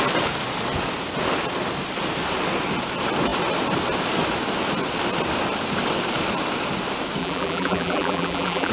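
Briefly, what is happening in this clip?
Heavy thunderstorm rain.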